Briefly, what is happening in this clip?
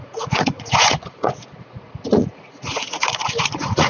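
Cardboard box of Topps Update baseball card packs being opened and handled.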